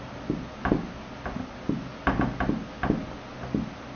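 Dry-erase marker writing on a whiteboard: an irregular run of a dozen or so short, faint strokes and taps as the letters are drawn.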